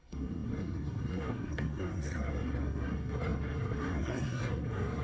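A motor vehicle's engine running steadily, cutting in suddenly just after the start.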